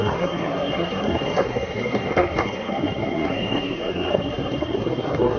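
Handling noise on a phone microphone carried while walking: fabric rustling against the mic and a steady wind rumble, with two faint steady high tones underneath.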